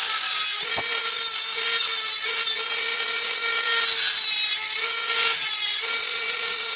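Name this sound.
rotary tool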